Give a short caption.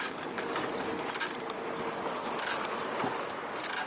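Drift boat being rowed: steady rushing and lapping of river water along the hull, with the oars splashing and frequent short knocks as they work in their oarlocks.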